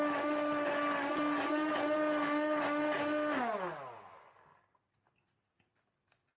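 Electric stick (immersion) hand blender running in a bowl of warm cream, a steady motor whine; about three seconds in it is switched off and winds down with a falling pitch. Only faint clicks and taps follow.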